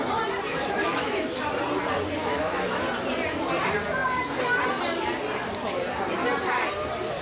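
Crowd chatter: many people talking at once, with no single voice standing out.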